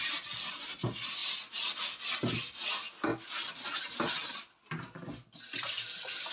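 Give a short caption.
Soap-filled scouring pad scrubbed rapidly back and forth over a black enamelled oven tray, a steady rasping rub.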